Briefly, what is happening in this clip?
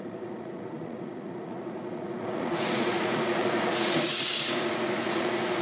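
Vertical milling machine engraving lettering into a metal plate.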